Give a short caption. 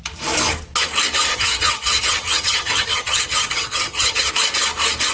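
Hand file scraping across the steel blade of a meat cleaver clamped in a vise.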